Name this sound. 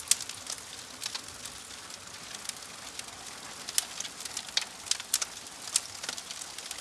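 wood fire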